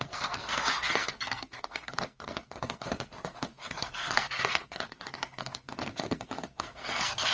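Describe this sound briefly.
Fingertips rubbing and scratching over a frosted plastic sheet and the paper page of a ring binder, making a dry, scratchy rubbing in long stretches broken by short pauses.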